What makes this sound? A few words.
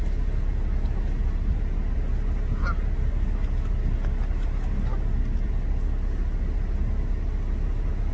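goose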